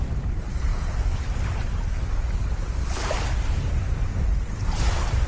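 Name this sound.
waves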